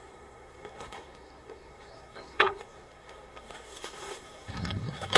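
A knife slitting packing tape on a small cardboard box, then the box being opened: light scraping, a sharp click a little under two and a half seconds in, and louder cardboard rustling and handling noise near the end.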